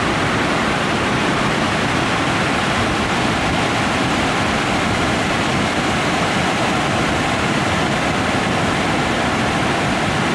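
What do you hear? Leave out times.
Swollen, muddy floodwater of a river rushing over rocks and rapids, a steady loud rush of water.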